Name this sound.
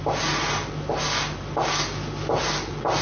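marker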